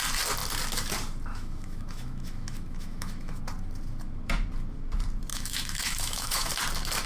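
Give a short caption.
Hockey card blaster box and its card packs being torn open by hand: wrappers crinkling and tearing in irregular bursts.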